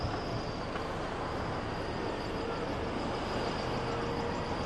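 Steady low diesel engine hum of a motor yacht manoeuvring slowly to dock, over an even background noise with a faint steady high-pitched hiss.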